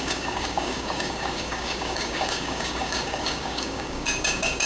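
A small metal whisk ticking lightly against the inside of a saucepan, about three or four faint clicks a second, as butter is whisked into pan juices. Near the end comes a run of louder, ringing clinks.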